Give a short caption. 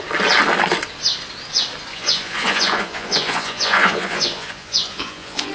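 Indigo dye liquor sloshing and splashing in surges as a paddle beats it into a froth.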